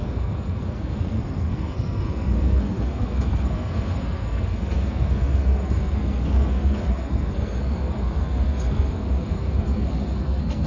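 Berlin U-Bahn train rolling slowly along the platform: a steady low rumble of motors and wheels on the rails, swelling midway. A few clicks and a brief high squeal come right at the end.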